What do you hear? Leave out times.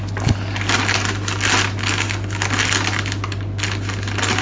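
Clear plastic packing bag crinkling and rustling as it is handled, in irregular bursts of crackles.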